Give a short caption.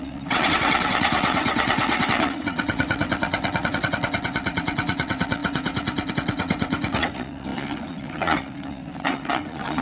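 SHS S50 hydraulic rock breaker mounted on a Kobelco excavator, hammering its chisel into hard stone in a rapid stream of blows.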